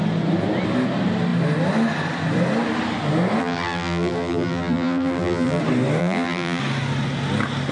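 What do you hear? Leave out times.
Several supercar engines idling and being revved in short throttle blips, pitch rising and falling again, repeatedly.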